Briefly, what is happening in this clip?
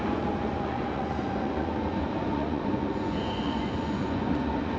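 Electric S-Bahn train running with a steady motor whine over the noise of the wheels.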